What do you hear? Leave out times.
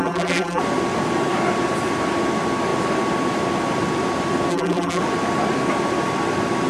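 Cabin noise inside a moving TTC transit vehicle: the steady drone of the running vehicle with a constant high whine.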